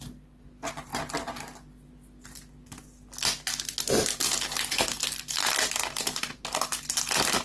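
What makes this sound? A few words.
foil wrapper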